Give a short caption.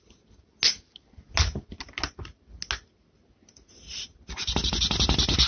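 A few scattered taps and clicks.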